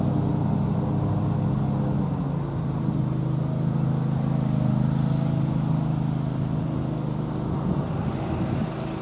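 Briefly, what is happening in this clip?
Loaded coke hopper cars of a freight train rolling away over the rails.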